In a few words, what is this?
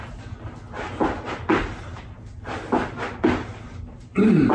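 footsteps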